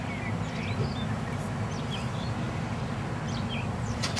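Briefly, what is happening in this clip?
Outdoor ambience: birds chirping in quick series of short calls over a steady low hum.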